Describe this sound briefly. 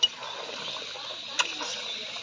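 Steel spatula knocking and scraping against a metal kadai as simmering dal is stirred, a handful of sharp clicks spread through the stirring. Faint animal calls underneath.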